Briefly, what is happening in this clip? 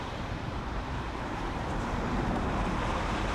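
Road traffic on a wet street: a car drives past, its tyres hissing on the wet tarmac over a steady low rumble.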